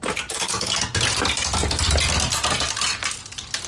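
Icicles along a metal carport's edge being knocked and broken off by hand: a dense run of clinking and cracking ice that eases off near the end.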